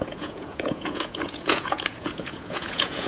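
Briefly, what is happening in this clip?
Close-miked chewing of soft food in a creamy sauce, with many short wet mouth clicks and smacks.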